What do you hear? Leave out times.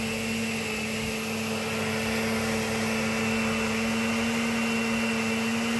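Osterizer Galaxie blender running steadily, blending cucumber and water into a green purée; a continuous motor hum and whine whose pitch creeps up slightly over the run.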